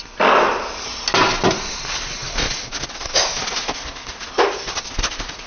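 A short hiss of aerosol carburetor cleaner sprayed onto a trimmer carburetor, followed by scattered clicks and knocks of small parts and tools being handled on a workbench.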